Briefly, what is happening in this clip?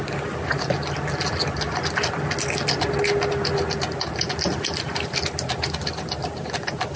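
Close-up eating sounds.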